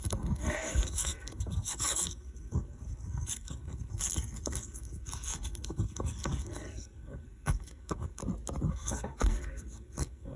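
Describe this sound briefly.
Pen scratching across paper as words are written by hand, in short, irregular strokes with small taps as the pen lifts and lands.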